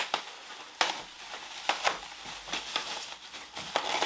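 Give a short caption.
Thin plastic wrapping bag crinkling and rustling in irregular crackles as it is pulled off an air fryer by hand.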